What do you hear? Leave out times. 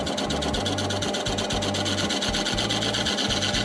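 Wood lathe spinning a wooden bowl while a tool cuts into or works its base.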